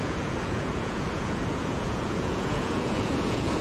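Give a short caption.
Ocean surf breaking and washing up a beach as a steady rush with slow swells, with wind blowing on the microphone.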